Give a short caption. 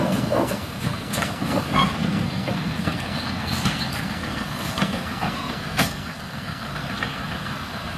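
Henschel Monta narrow-gauge steam locomotive moving slowly, with scattered knocks and clanks from its running gear and wheels on the track.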